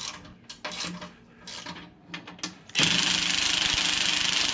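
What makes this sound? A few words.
power tool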